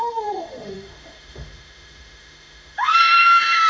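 A person's voice: a drawn-out cry falling in pitch at the start, then about three seconds in a loud, high-pitched shriek held steady for about a second.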